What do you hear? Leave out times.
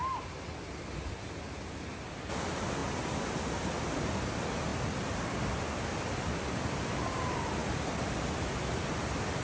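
Whitewater of a steep boulder-strewn creek rushing steadily.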